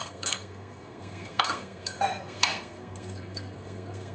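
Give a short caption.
A spoon knocking and scraping against a glass mixing bowl while crispy fried corn kernels are stirred with chopped onion, chilli and coriander; a string of scattered, uneven clinks.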